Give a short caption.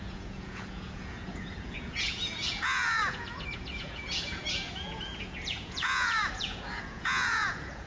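A bird cawing.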